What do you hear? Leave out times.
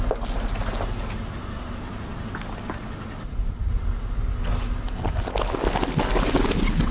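Car tyre rolling slowly over whole bell peppers on asphalt and crushing them, with crunching and cracking that swells several times over the car's steady low rumble.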